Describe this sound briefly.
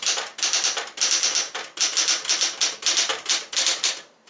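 1967 Smith-Corona Super Sterling manual portable typewriter being typed on: rapid keystrokes clacking against the platen, with a few brief pauses.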